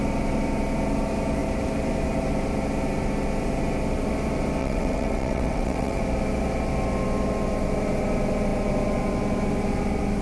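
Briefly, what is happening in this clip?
Scania K320UA bus's diesel engine running steadily.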